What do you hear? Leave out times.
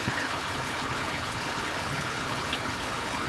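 Steady hiss of rain while an Indian Railways diesel locomotive approaches.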